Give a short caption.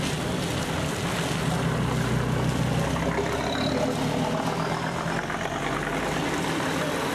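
Heavy diesel trucks driving slowly past on wet tarmac.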